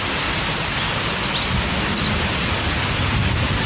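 Outdoor ambience: a steady hiss with a low rumble that grows louder in the second half, and a few faint, short, high bird chirps a little over a second in.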